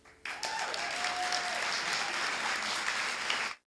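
Audience applauding, starting about half a second in, with one held cheer soon after it begins; the applause cuts off suddenly near the end.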